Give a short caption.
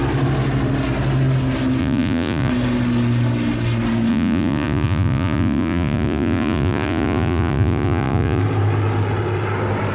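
Rolls-Royce Merlin V12 piston engines of WWII propeller aircraft running in flight, a loud steady drone in which several engine tones drift and beat against one another.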